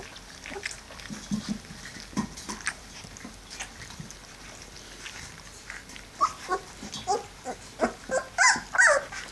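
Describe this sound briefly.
A litter of weaning-age puppies eating wet food from a shallow metal bowl for the first time: short squeaks and whimpers scattered among small wet clicks of lapping.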